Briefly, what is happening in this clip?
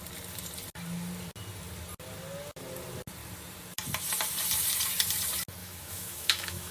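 Masala and soya chunks sizzling in oil in an iron kadhai.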